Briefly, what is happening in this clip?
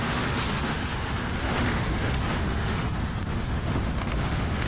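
Many quad-bike (ATV) engines running and revving together on a race starting grid, loud and steady throughout.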